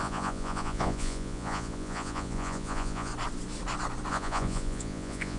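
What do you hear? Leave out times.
Fountain pen nib (Sailor 1911S, zoom nib) scratching across Clairefontaine paper as words are handwritten, in short stop-start runs of strokes with brief pauses between words. The writer feels the pen is writing somewhat dry.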